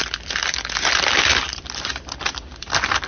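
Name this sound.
plastic bag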